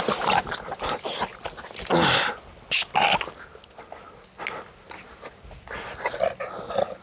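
American Staffordshire terrier growling and barking in a few short aggressive outbursts, the loudest about two and a half seconds in: the dog is reacting to excitement, its trigger for aggression.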